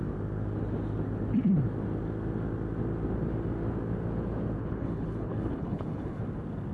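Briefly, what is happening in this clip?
A small motorcycle's engine running under way, its pitch drifting slowly up and down with speed, with road noise, heard through a helmet camera's stock microphone wrapped in extra foam and tape, which keeps out wind noise and leaves the sound muffled.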